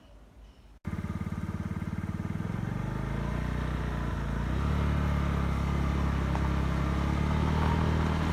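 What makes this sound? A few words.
motorbike engine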